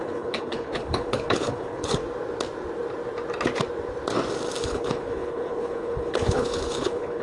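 Stick (MMA) welding: the coated electrode is struck against the steel tubing, and the arc catches in short spells, giving many sharp crackles and pops and two brief hissing runs, over a steady hum.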